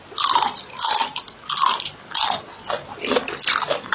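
Close-miked chewing and biting of food, in short repeated strokes about every two-thirds of a second.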